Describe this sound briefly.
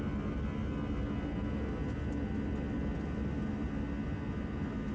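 Cabin of an Airbus A320-214 at takeoff thrust through the takeoff run and liftoff, heard from a window seat over the wing: its CFM56-5B turbofan engines give a steady, loud roar with a low hum.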